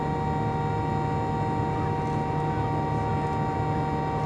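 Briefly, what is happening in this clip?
An engine running steadily at constant speed, a droning hum with a steady whine over it that never changes. Faint voices come and go.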